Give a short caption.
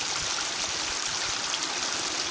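Steady rushing of a stream, an even unbroken noise of running water.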